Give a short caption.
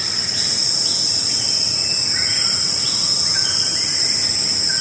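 Steady high-pitched chorus of forest insects, with many short bird calls and notes scattered through it.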